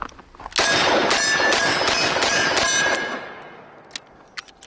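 Smith & Wesson 586 Classic .357 Magnum revolver fired in a rapid string of about six shots, roughly two a second, with steel targets ringing on the hits. A few light metallic clicks follow near the end.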